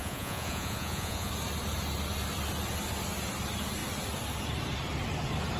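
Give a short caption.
Fire truck's diesel engine running steadily close by: a constant low hum under an even wash of noise.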